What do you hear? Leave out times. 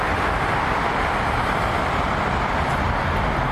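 Steady road traffic noise: a continuous hiss of passing tyres.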